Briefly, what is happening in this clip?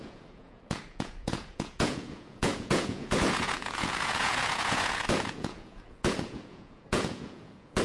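A 144-shot, 25 mm compound fireworks cake firing: a quick string of sharp bangs from the shots and bursts.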